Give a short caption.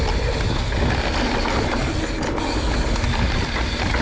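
Wind buffeting the camera microphone as a YT Jeffsy 29 mountain bike descends a dry dirt trail at speed, its tyres rolling over dirt and the bike rattling. The noise is steady and loud.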